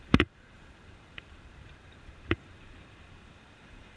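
Sharp knocks from a bicycle and its mounted camera jolting over the road: a loud double knock near the start, a faint one about a second later, and another sharp one about halfway through, over a low steady rumble of road and wind.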